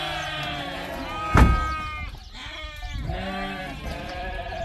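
Sheep bleating: two long, wavering bleats, the second starting about two and a half seconds in. A sharp, loud thump comes about one and a half seconds in, during the first bleat.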